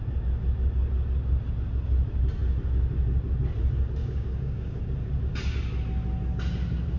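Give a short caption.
Heavy diesel demolition machinery running with a loud, steady low rumble.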